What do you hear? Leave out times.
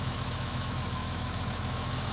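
1988 BMW engine idling steadily just after a cold start, with a thin steady whine over the engine note.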